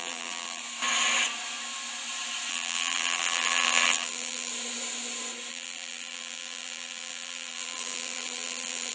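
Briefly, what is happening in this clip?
Belt grinder running while a forged 1084 steel knife blade is pressed against the belt in several passes.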